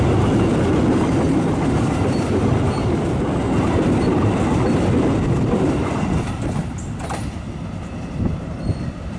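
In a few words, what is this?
freight train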